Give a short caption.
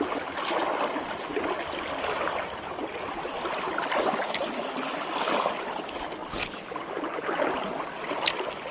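Flowing river current running steadily around a wading angler, with a few faint, sharp clicks now and then.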